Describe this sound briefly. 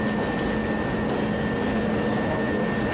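Southern class 377 Electrostar electric multiple unit running with a steady hum and a constant high whine held on one note.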